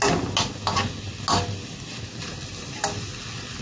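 Metal spoon clinking and scraping against a steel wok as diced chicken is stir-fried, with several sharp clinks in the first second and a half and another about three seconds in.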